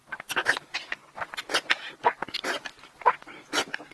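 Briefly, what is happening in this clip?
Scattered light clicks and taps of chopsticks against ceramic plates, with quiet chewing.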